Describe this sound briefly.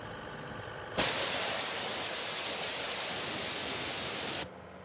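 Atlas Copco portable air compressor running on its John Deere diesel engine, with compressed air rushing out through the service valve and hose in two loud hissing bursts that start and stop abruptly.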